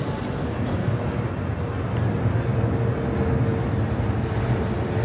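Outdoor city ambience: a steady low rumble of traffic with voices in the background.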